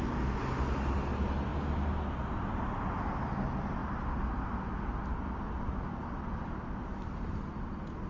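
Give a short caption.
Street traffic and wind noise heard from a moving bicycle.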